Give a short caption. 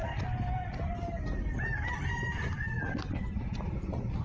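Rooster crowing.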